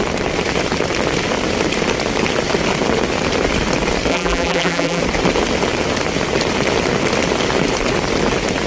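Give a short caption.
Steady rain falling on a surface, a dense even hiss with many small separate drop hits ticking through it.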